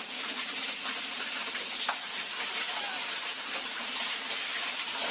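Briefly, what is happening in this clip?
Water from a hose pouring steadily into a large stainless-steel basin, splashing onto the water already in it as the basin fills.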